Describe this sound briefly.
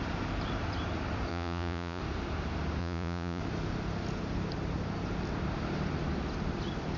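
Diesel locomotive running as its train approaches.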